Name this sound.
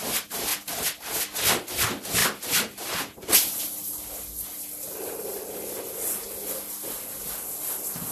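pressure washer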